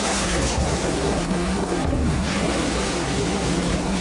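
Steady rushing hiss with a low hum under it, the room or ventilation noise of the hall, heard loudly in a pause between spoken phrases.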